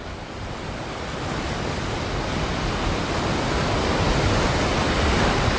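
A steady rushing noise, surf-like, that swells louder throughout.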